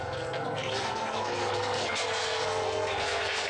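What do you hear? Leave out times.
Small bilge pump motor running in a homemade RC submarine with a steady whirring hum, churning and splashing bathtub water.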